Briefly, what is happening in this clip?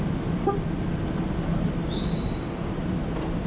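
Moving vehicle on the road: a steady low rumble of engine, tyres and wind that grows gradually louder.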